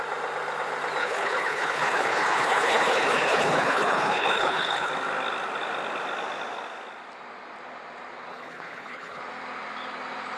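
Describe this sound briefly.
Vintage buses' engines driving past one after another.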